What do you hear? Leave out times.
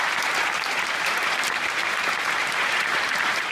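Audience applauding.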